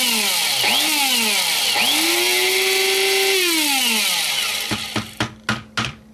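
Electric blade spice grinder grinding dried smoked habanero chillies, pulsed in three bursts, the motor whine rising and falling with each. The last burst runs about two seconds before the motor winds down. Near the end come about six sharp taps.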